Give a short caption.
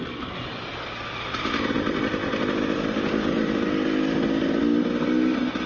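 Dirt bike engine under way on a trail.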